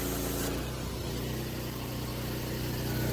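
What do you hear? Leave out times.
Small gasoline engine running a direct-drive pressure washer pump steadily, with spray hiss over it and two brief dips in load.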